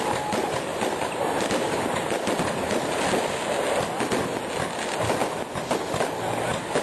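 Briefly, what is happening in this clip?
Fireworks going off in a dense, continuous barrage of crackles and bangs.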